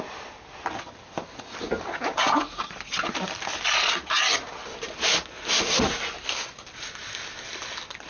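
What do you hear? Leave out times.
Crinkling and rustling, broken by sharp clicks and knocks, as something is handled.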